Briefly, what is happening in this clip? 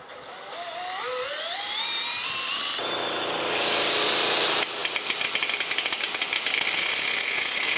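Angle grinder's disc grinding the steel shaft of a meat-mincer auger while a cordless drill clamped in a vise spins the shaft, turning the shaft down in diameter so it will fit a drill chuck. The tools spin up with a rising whine.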